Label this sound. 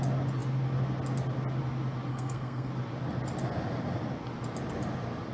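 mouse click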